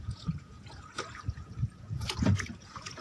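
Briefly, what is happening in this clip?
Small waves lapping and splashing against the side of a small boat drifting at sea, with a few louder splashes along the way.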